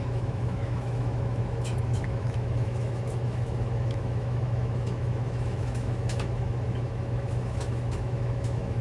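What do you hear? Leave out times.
A steady low hum, with scattered light splashes and taps as a macaw dips into a steel water bowl and flaps its wet wings while bathing.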